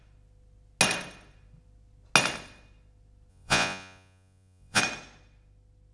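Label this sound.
hammer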